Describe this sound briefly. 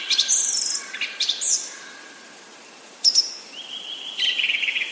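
Birds chirping and calling in irregular bursts: short high chirps and whistled notes.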